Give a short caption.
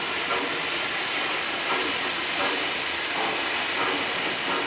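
Steam locomotive hissing steadily with escaping steam, with scattered knocks and clanks.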